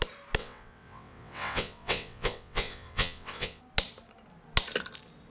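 Small hammer tapping the back of a steel blade wedged into a slab of multani mitti (Fuller's earth clay), splitting it into thin layers: about a dozen sharp taps, four quick ones, a pause of about a second, then a faster run, the last one longer.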